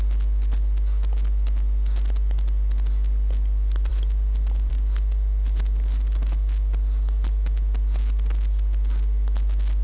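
Computer keyboard typing: quick, irregular key clicks as a username and password are entered, over a steady low hum.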